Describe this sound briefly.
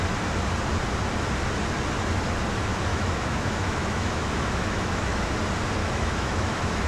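Steady in-flight cabin noise of a Beechcraft Premier I business jet at high speed: an even rush of air with a low hum underneath, unchanging throughout.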